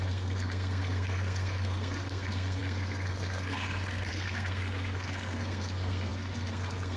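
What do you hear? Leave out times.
Seafood boil of shrimp, corn and potatoes in sauce simmering and sizzling in a stainless steel pot as a wooden spoon stirs it, an even liquid hiss with a steady low hum underneath.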